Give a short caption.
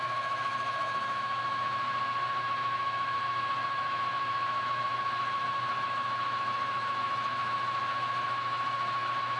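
Metal lathe running, spinning a Honda motorcycle crankcase clamped in its chuck as the case is bored out for a larger cylinder. It makes a steady high whine over a constant mechanical hum.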